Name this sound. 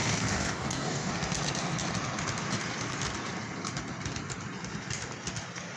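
model train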